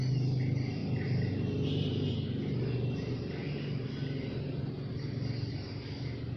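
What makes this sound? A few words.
vehicle engine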